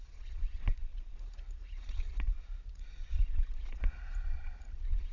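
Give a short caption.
Small fishing boat at sea: water slapping against the hull and wind rumbling on the microphone, with several sharp knocks.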